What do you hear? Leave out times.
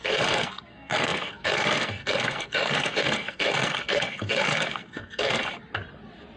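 Firdaus sewing machine stitching a round seam that sets a sleeve into a kameez armhole.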